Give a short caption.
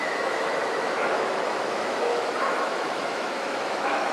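Steady din of a crowded exhibition hall, with dogs barking at times over it.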